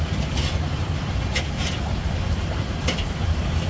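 Metal tongs clicking a few times against the grill grate as bacon strips on a charcoal kettle grill are moved around, over a steady low rumble.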